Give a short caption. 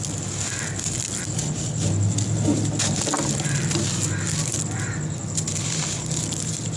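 Dry sand-cement balls crushed and crumbled by hand: gritty crunching and many small crackles as the lumps break, with a soft hiss of loose powder pouring through the fingers.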